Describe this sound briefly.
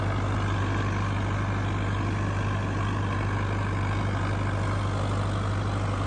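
Sonalika DI 750 tractor's diesel engine running steadily under load while working a rotary tiller, heard from the driver's seat as a constant low hum.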